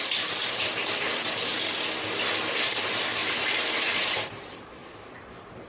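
Shower spray running over someone rinsing their hair: a steady rushing hiss of water that cuts off abruptly about three-quarters of the way through, leaving quiet room tone.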